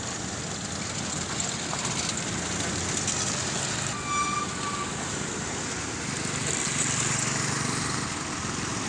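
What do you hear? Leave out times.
Vehicles passing on a road, each swelling and fading.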